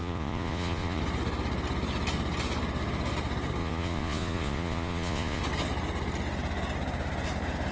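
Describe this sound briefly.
Two-cylinder tractor engine running steadily under load as it pulls a reversible mouldboard plough through hard ground, with a fast, even low chugging throughout.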